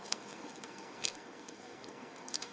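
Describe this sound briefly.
Wire and small crimp terminals being handled and worked with hand tools: scattered sharp clicks and snips.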